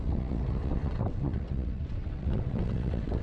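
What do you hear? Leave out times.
Mountain bike riding down a dirt trail: tyres rolling over the ground with scattered knocks and rattles from the bike, under heavy wind buffeting on the microphone.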